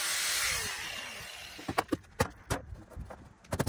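Electric angle grinder cutting metal, then winding down with a falling whine about a second in. A few sharp knocks and clatters follow as it is put down.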